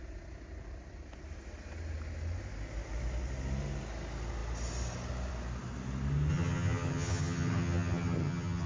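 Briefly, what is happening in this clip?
Road vehicle engine rumbling.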